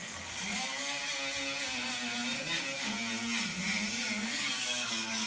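A motor running steadily, its pitch wavering up and down.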